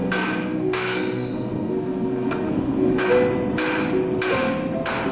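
Blacksmith's hammer striking a red-hot high-carbon rail spike on the anvil, forging it into a knife blade. About nine blows, roughly one every half-second, with a pause of about a second and a half after the first two.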